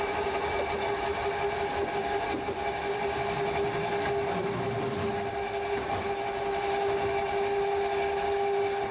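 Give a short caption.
Interior running sound of the Jomo Electric Railway DeHa 101, a resistance-controlled electric car with nose-suspended traction motors (Shibaura SE-132B), powering up a grade: a loud, steady whine of the motors and gearing over the rumble of wheels on rail.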